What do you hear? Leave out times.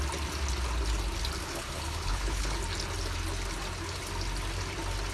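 Water trickling and pouring steadily.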